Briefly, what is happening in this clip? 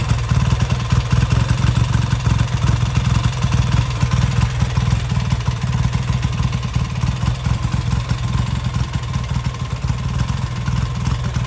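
BSA Gold Star's single-cylinder engine idling steadily with a quick, even beat.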